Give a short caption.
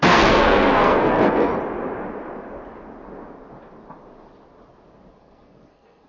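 An incoming shell whistles, falling in pitch.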